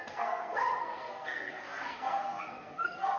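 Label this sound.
dog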